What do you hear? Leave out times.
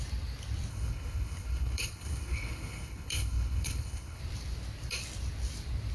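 Metal palette knife mixing thick acrylic paint.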